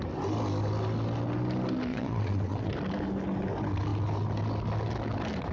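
Bajaj Pulsar motorcycle's single-cylinder engine running while riding, its note holding steady and then shifting in steps, with wind and road noise rushing past.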